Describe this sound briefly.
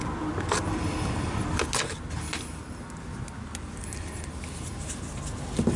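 Small scissors cutting a paper pattern apart: a few scattered sharp snips and clicks.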